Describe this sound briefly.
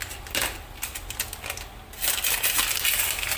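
A plastic seasoning packet crinkling and tearing, with a few sharp clicks and taps.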